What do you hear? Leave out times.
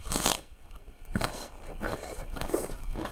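A person chewing mouthfuls of rice eaten by hand: many small irregular clicks and mouth smacks, with a few louder ones.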